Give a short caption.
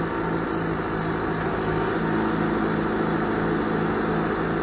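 John Deere 610C Turbo backhoe's diesel engine running steadily with an even low pulse, while the backhoe arm is worked from the cab.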